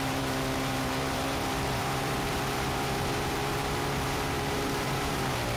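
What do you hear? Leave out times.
Clipped-wing Cub's engine running in flight, heard from the landing gear under heavy wind rush on the microphone.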